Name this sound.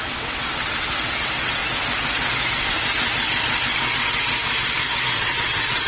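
car engine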